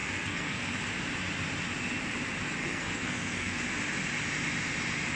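Plastic-chain spiral conveyor running: a steady hiss over a low rumble, with no pauses or knocks.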